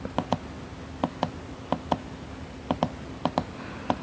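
Small tactile push button on a breadboard being pressed and released over and over, giving short sharp clicks in pairs, a pair every half second to a second.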